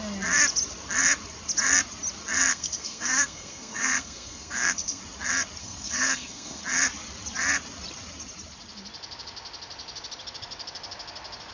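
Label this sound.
duck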